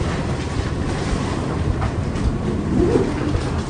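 Low, steady room rumble with a brief faint hum about three seconds in.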